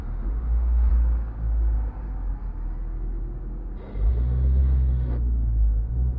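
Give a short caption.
Car driving in city traffic, heard from inside the cabin: steady low engine and road rumble that swells and eases with speed.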